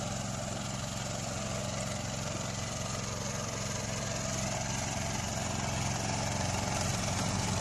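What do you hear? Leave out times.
Yanmar AP4 walk-behind rice transplanter's engine running steadily under way.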